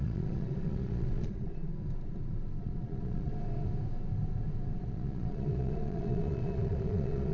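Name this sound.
track loader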